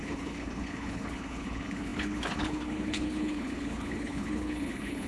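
Bobcat 418 mini excavator's Kubota diesel engine running steadily, with a short knock about two seconds in.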